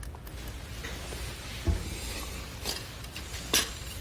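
A few small clicks and taps of handling close to the phone's microphone, the sharpest about three and a half seconds in, over faint room tone.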